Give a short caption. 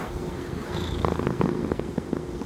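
Domestic cat purring faintly.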